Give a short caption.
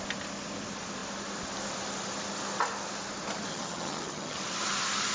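Metal motorcycle-engine parts knocking and clinking against each other and the bench as the crankcase internals are worked loose, in scattered clusters. A steady low hum lies underneath.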